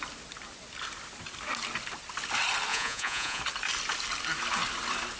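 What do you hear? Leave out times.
Sea water sloshing and splashing against a wooden outrigger boat as a gillnet is hauled in hand over hand.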